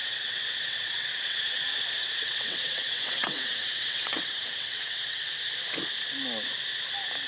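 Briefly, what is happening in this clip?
A steady, shrill insect chorus, held on two high pitches without a break.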